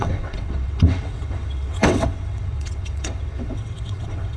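Small metal carburetor parts being handled while an SU float-chamber lid is assembled: three sharp clicks about a second apart, the third the loudest, then a few faint ticks, over a faint low hum.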